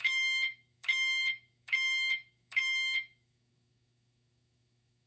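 Pyrotronics MTL MultiTone fire alarm horn, set as a single-stroke chime, sounding four short, even tones a little under a second apart, then stopping. Four strokes are the simple zone code for zone 4, the sprinkler water flow zone in alarm.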